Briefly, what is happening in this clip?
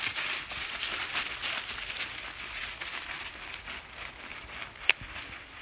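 Dry leaf litter and twigs rustling and crackling underfoot as a person and a tracking dog move through the woods.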